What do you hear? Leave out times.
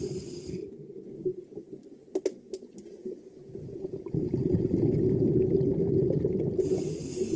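A diver's breathing heard underwater.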